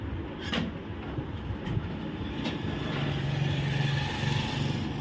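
Steady background noise with one sharp click about three-quarters of a second in. A low steady hum comes in for about a second and a half in the second half.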